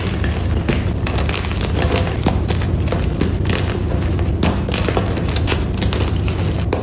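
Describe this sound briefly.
Bare hands crushing and crumbling blocks and lumps of gym chalk, a dense run of crunching with many sharp snaps as pieces break apart.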